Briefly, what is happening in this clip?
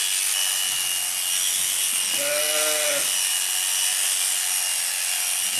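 Electric sheep shears buzzing steadily while a fleece is clipped off. Sheep and goats in the pen bleat again and again over the hum.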